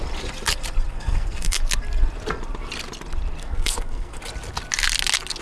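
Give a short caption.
Cabbage leaves torn apart by hand: a string of crisp snaps and rips.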